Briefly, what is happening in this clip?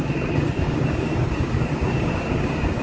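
Steady low mechanical hum and rumble.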